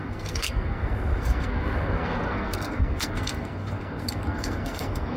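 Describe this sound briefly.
Scattered small clicks and knocks of hands working with food and dishes.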